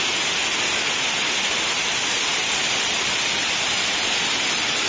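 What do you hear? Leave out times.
Multi-tier waterfall pouring over rock faces and splashing into a rocky pool.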